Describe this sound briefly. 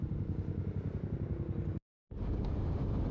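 Motorcycle engine running while riding, with wind on the microphone.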